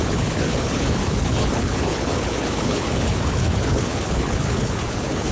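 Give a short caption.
Torrential rain pouring onto pavement and road: a loud, steady hiss of heavy downpour.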